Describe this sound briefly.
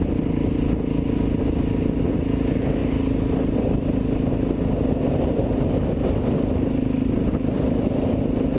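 Suzuki DR-Z400's single-cylinder four-stroke engine running at a steady cruise, with wind rushing over the microphone.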